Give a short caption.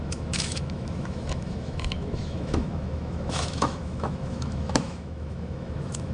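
Fujifilm X100V camera clicking as photos are taken.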